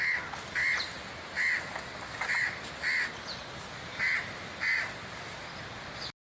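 A bird calling: seven short, clipped calls of the same pitch, spaced about half a second to a second apart, over a faint outdoor background. The sound cuts out briefly near the end.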